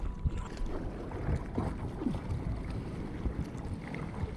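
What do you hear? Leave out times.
Water splashing and sloshing against a surfboard as it is hand-paddled through choppy water, in irregular strokes, with wind rumbling on the microphone.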